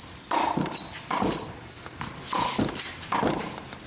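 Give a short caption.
Tennis ball struck back and forth with rackets and bouncing on a concrete court: a steady, unbroken rhythm of sharp hits and bounces in a short rally.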